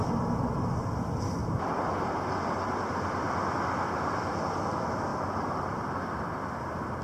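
Steady city traffic noise, an even rush of passing cars, which shifts abruptly in tone about one and a half seconds in.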